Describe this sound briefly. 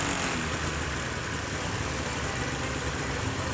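Snowmobile engine running at low speed.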